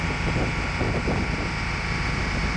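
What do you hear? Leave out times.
Boat engine running steadily under way, with wind buffeting the microphone.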